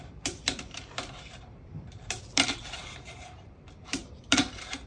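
Fingerboard on new Teak Tuning wheels being rolled and popped across a hard slab: several sharp clacks as the tail pops and the deck and wheels land, the loudest near the end, over a light rolling rumble.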